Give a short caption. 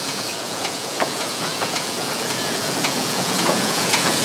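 Narrow-gauge geared steam locomotive working.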